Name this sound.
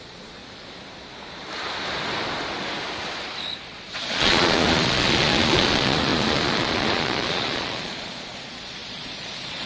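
ocean waves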